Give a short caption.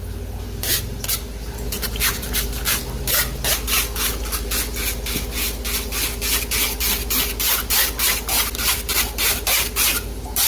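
A steel spoon scraping yogurt through the fine wire mesh of a strainer.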